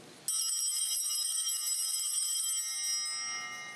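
Altar bells (sanctus bells) shaken at the elevation of the consecrated bread: a bright multi-toned ringing with a rapid shimmer that starts suddenly about half a second in, holds for nearly three seconds, then dies away.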